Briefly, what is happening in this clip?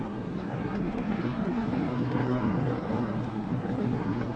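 Tour bus engine and road noise heard from inside the moving bus: a steady low drone.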